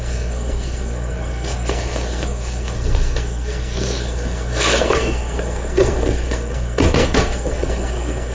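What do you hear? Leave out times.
Cardboard shipping case being handled and opened.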